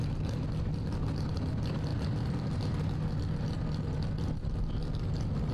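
Mega truck's engine running loud and steady under power as the truck plows through a mud pit, with mud and water splashing.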